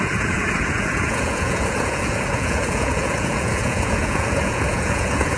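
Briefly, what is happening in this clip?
Swimming-pool filter pump running, a steady, even mechanical noise with no changes in pitch or level, driving the automatic pool cleaner.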